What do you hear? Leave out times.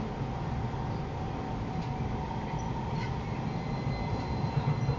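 Siemens C651 MRT train heard from inside the car while running: a steady rumble of wheels on track with scattered clicks over rail joints, and a motor whine that slowly falls in pitch as the train slows into a station.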